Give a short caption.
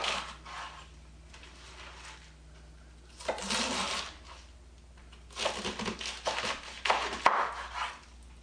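Chef's knife chopping raw cabbage on a bamboo cutting board: crisp cuts through the leaves and knocks of the blade on the wood. They come in bursts of rapid strokes with short pauses between.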